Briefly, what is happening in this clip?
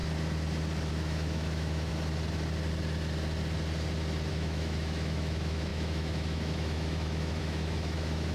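Small propeller airplane's engine and propeller running steadily in flight, heard from inside the cabin as an even, loud drone with no change in pitch.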